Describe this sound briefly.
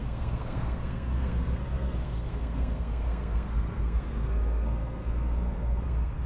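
Heavy diesel engine idling steadily.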